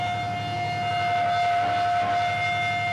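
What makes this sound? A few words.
guitar feedback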